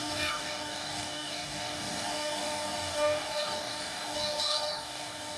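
CNC router spindle running with a small carving bit cutting into a wooden panel: a steady whine of several held tones over the noise of the cut, with small swells in level as the bit works.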